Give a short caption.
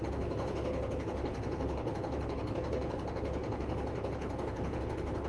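The Uniflow Cobber's biomass-fired compressed-gas engine, fed by a flash steam boiler, running steadily under load.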